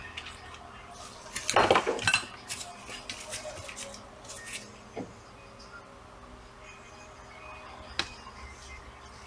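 Small metal hand tools clinking and clattering on a workbench in a burst about one and a half seconds in, then a few lighter clicks, with one sharp tick near the end.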